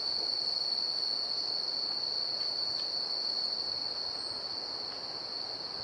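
Crickets trilling steadily in a night ambience, one high unbroken tone that fades slightly toward the end.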